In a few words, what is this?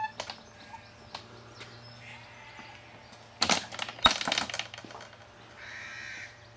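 crow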